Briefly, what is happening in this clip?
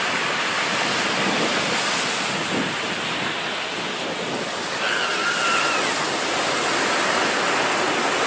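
Ocean surf breaking on a beach, a steady wash that swells and eases slowly, with wind buffeting the microphone.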